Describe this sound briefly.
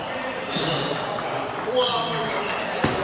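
Table tennis rally: a celluloid-type ping-pong ball clicking sharply off paddles and the table at irregular intervals, with people's voices in the background.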